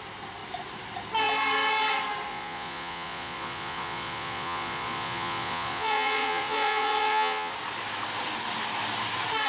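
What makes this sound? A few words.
train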